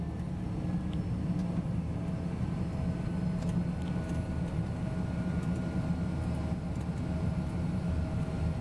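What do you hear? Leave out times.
Cessna C-208 Caravan's single Pratt & Whitney PT6A turboprop engine and propeller running at low taxi power, heard from inside the cabin as a loud steady drone with a faint higher whine over it.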